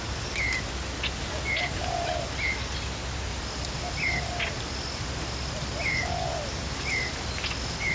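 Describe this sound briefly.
Outdoor birdsong.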